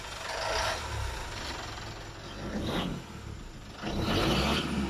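Mitsubishi car engine being revved in short blips over a low idle, the strongest rev about four seconds in.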